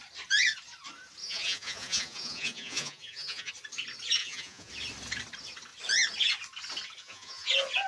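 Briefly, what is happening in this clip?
Cockatiels in breeding cages chirping and calling in many short, high notes, with wings flapping.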